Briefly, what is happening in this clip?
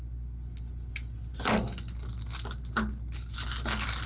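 Clear plastic bag being torn open and crinkled by hand to free a wristwatch. There are a few sharp clicks and snaps.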